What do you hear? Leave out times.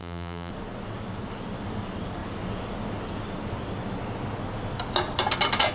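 Sliced onions sizzling in hot mustard oil in a clay handi, the sizzle growing steadily louder.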